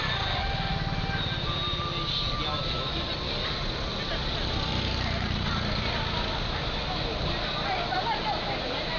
Minsheng Rd., Hsiao Liouciou Island - Walking in the street
Walking in the street